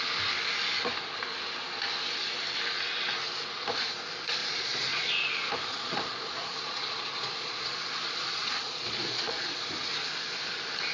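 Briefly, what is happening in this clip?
Chicken pieces and lemongrass sizzling in hot oil in a frying pan as they are stir-fried, with occasional sharp clicks of chopsticks knocking against the pan.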